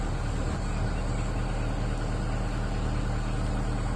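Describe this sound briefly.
Safari jeep (Maruti Gypsy) engine idling with a steady low hum while the vehicle stands still.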